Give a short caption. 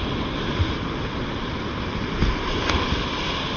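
Whitewater rapids rushing steadily around a kayak, heard from the boat. A handful of short sharp splashes from paddle strokes and waves slapping the hull stand out.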